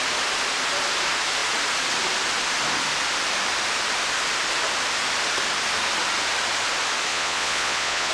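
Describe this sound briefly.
Steady, even hiss with no distinct sounds in it: quiet background noise and room tone.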